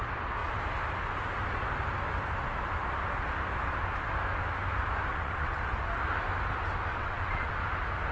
Weetfeld, Hamm, Germany - Zur Gruenen Aue 2
shortly before reaching the motorway bridge, I pause at what looks like some building site into the wetlands..., take some photographs…
kurz vor der Autobahnbrücke, eine Art Baustelle in das Feuchtgebiet hinein…, ich verweile, mache ein paar Aufnahmen…
Before due to meet some representatives of an environmental activist organization in Weetfeld, I’m out exploring the terrain, listening, taking some pictures…
Ein paar Tage vor einem Treffen mit Vertretern der “Bürgergemeinschaft gegen die Zerstörung der Weetfelder Landschaft”, fahre ich raus, erkunde etwas das Terrain, höre zu, mache ein paar Fotos…
“Citisen Association Against the Destruction of the Environment”
(Bürgergemeinschaft gegen die Zerstörung der Weetfelder Landschaft)